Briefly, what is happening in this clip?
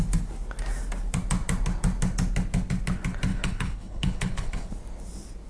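Stencil brush being pounced up and down through a stencil onto a stool top.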